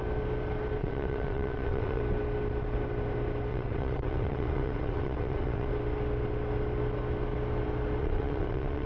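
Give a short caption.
BMW R1150RT's air-cooled boxer twin engine running steadily at cruising speed, heard from the bike with wind and tyre noise.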